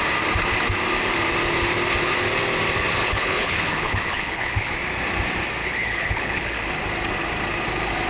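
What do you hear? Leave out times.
Rental go-kart's small engine running steadily under racing load, heard on board.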